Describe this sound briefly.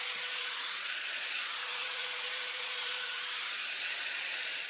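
Angle grinder running and cutting through a 15 mm copper pipe used as a ground rod.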